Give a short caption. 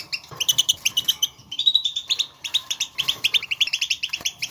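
European goldfinch twittering in rapid runs of high, quick notes with brief pauses: the chattering 'batbata' contact call that goldfinches use to call to one another and announce their presence.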